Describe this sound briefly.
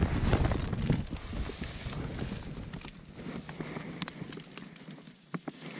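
Nylon tent fabric rustling and crinkling as the tent is handled, with scattered clicks and knocks.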